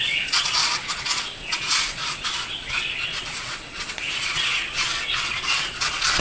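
A rubber tyre scraping and dragging over grass and concrete as a bull terrier carries it in its mouth, in uneven scuffs, with two sharp knocks near the end.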